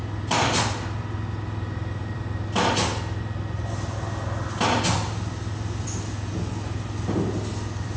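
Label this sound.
metal knocks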